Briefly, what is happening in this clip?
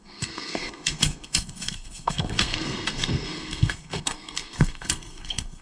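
Small hand screwdriver driving tiny screws through a steel plate into a metal track frame of a model skid steer: irregular light clicks and ticks of the bit and metal parts.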